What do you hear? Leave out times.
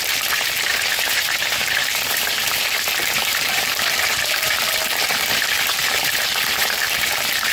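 Momos frying in hot oil: a steady sizzle thick with small crackles.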